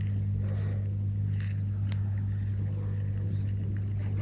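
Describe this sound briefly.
Steady low electrical hum under faint scattered clicks and short scratchy rustles: the small handling sounds of a metal extractor tool and cotton pads working against the skin during blackhead extraction.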